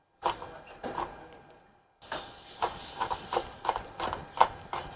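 Chef's knife chopping garlic cloves on a wooden cutting board: sharp knocks of the blade striking the board. A few strikes come first, then after a short pause a quicker, uneven run of about four a second.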